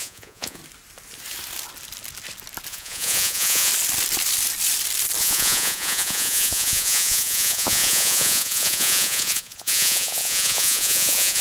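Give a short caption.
A thin plastic bag crinkling and rustling right against the microphone.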